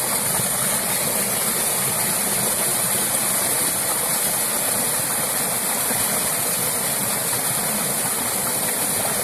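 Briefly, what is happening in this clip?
Thick jet of water gushing steadily from a pipe outlet and splashing into a pool below, a constant rushing splash.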